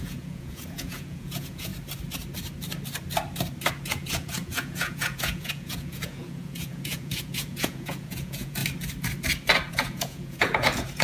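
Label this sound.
paintbrush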